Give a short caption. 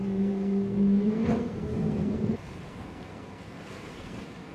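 Powerboat engines droning as boats run at speed through choppy inlet water, over a steady wash of waves and surf, with some wind on the microphone.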